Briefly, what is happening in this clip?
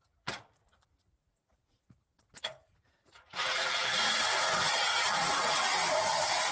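Flex 24-volt cordless reciprocating saw cutting through a steel trailer frame.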